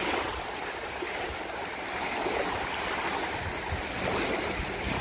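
Small waves washing onto a sandy beach, a steady wash of surf, with wind rumbling on the microphone.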